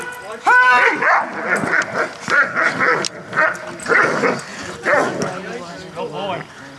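A young Doberman barking during a protection-work bite on a decoy in a bite suit, mixed with the decoy's loud shouts. Two loud calls come about a second apart at the start, then a quick run of shorter ones that thins out towards the end.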